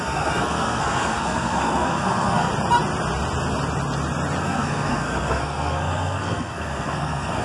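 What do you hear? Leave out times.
Road traffic noise: a steady rush with a low engine hum that drifts up and down in pitch.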